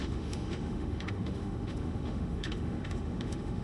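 Irregular plastic clicks from a phone car mount being handled and adjusted in the hands, over a steady low hum.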